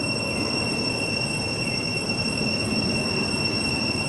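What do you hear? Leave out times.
Steady, high-pitched insect drone, unbroken and even in level.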